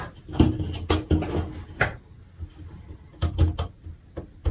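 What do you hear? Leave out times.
Paperboard jigsaw puzzle pieces being picked up, slid and set down on a tabletop: irregular soft clicks, taps and rustles, thick through most of the stretch.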